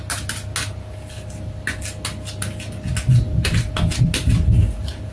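Gloved hands pressing and patting a ball of soft dough flat: a run of small sticky clicks and crackles, with a cluster of soft, louder pats about three to five seconds in.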